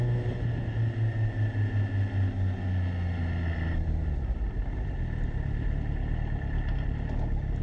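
Gen 1 Suzuki Hayabusa's 1300cc inline-four engine winding down, its note falling steadily for about five seconds as the bike slows. The engine note then drops away, leaving wind and road rush with a low rumble as the bike rolls into a turn.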